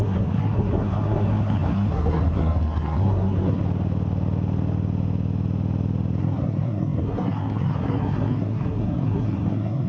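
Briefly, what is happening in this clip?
Harley-Davidson V-Rod Muscle's 1250 cc liquid-cooled V-twin running steadily at cruising speed, heard from the rider's helmet.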